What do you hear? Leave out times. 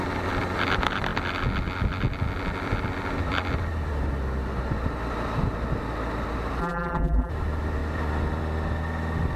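Sport motorcycle's engine running at low, steady revs, heard from on the bike.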